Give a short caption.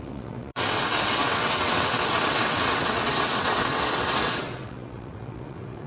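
Welding the threaded tie-rod bungs into the steel steering tube.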